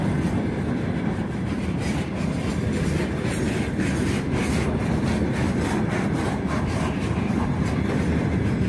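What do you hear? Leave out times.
Freight train of open gondola wagons rolling steadily past close by: a continuous heavy rumble of steel wheels on rail.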